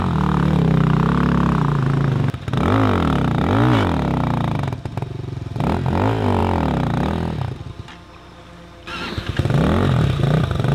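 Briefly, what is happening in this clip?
RPS Hawk 250cc dual-sport motorcycle's single-cylinder engine revving up and down over and over as it is ridden along a creek bank and through the water.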